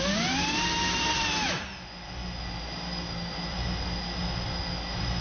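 FPV quadcopter's electric motors whining: the pitch climbs quickly as the throttle goes up, holds for about a second and a half, then falls away to a quieter steady whir with a thin high whistle.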